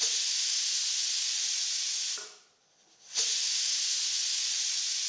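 Stainless steel pressure cooker whistling: the weight on the vent lifts and steam escapes in two loud hissing blasts of about two seconds each, about a second apart, a sign that the cooker is up to pressure.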